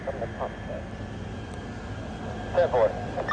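Steady low rumble of fire apparatus engines running at a fire scene, with short snatches of voices about half a second in and again near the end.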